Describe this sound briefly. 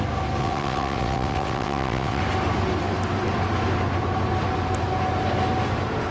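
Loaded coal hopper cars of a BNSF freight train rolling past on the rails: a steady, loud rumble of steel wheels on track.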